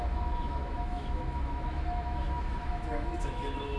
Zhuwei Station, New Taipei City - In subway stations
Danshui District, New Taipei City, Taiwan, 8 November